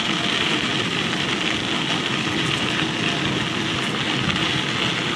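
Steady hiss of a bicycle rolling along a paved trail: tyre noise on the asphalt mixed with wind on the phone's microphone.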